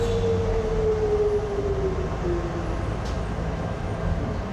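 Docklands Light Railway train slowing to a stop: the electric drive's whine falls steadily in pitch for about three seconds over a low running rumble, then stops and leaves the rumble, with a faint click just after.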